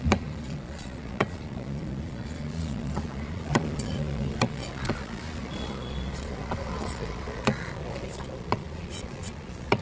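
Heavy cleaver chopping fish on a wooden chopping block: about seven sharp, irregularly spaced chops over steady background noise.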